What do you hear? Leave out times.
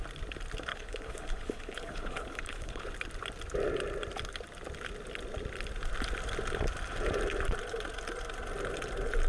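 Water gurgling and bubbling around an underwater camera, with many scattered small clicks.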